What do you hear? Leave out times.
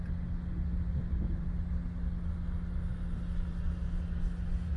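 Airliner cabin noise from a window seat as the plane rolls along the runway.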